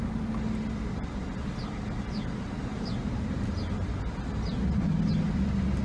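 Car engine idling, heard from inside the cabin as a steady low hum that swells briefly about four and a half seconds in. Faint short high chirps repeat about every half second over it.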